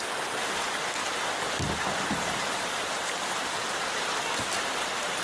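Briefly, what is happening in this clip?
Steady rush of flowing river water, with several short splashes and knocks as a slalom canoe is capsized and rolled back upright with a paddle.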